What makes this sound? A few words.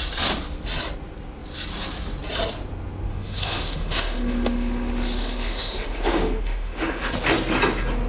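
shovel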